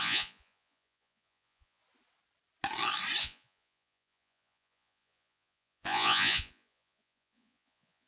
Sharpen Knife
The sound of slowly sharpening a large kitchen knife
blade, Knife, metal, scrape, sharp, sharpen, sharpening, slice